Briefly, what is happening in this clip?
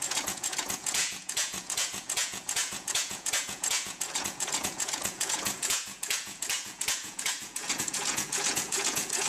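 A 3 1/2 HP Gould Shapley & Muir hit-and-miss gas engine running, its valve gear and igniter linkage clattering in a fast, steady rhythm with regular louder beats.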